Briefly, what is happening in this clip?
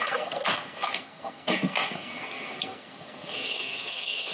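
Crinkling and rustling of a thin plastic wrapper being handled and torn open, with light clicks and taps of wooden chopsticks.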